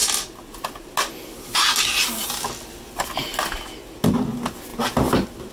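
Hard plastic clicks, taps and a short scrape as the Alienware Alpha mini PC's case is handled and its bottom cover worked loose, with a few duller knocks near the end.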